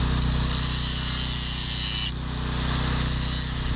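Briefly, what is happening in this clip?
Angle grinder running and grinding metal, a loud steady whir over a motor hum.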